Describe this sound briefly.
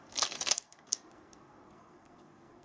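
Plastic Pyraminx puzzle being turned fast with finger tricks: quick runs of sharp clicks and clacks as its layers snap round. They come in about five bursts of a few turns each, with short pauses between, each burst one last-layer algorithm.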